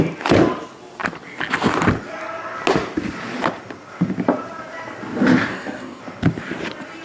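Shrink-wrapped cardboard hobby boxes being picked up, stacked and set down on a padded table: a run of irregular knocks and taps, with rustling of the plastic wrap and handling between them.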